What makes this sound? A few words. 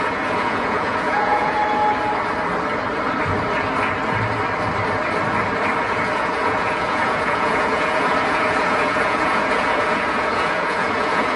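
applause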